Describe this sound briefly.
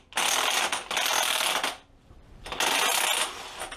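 Aerosol spray can hissing in four short bursts, sprayed onto a motorcycle's engine sprocket nut.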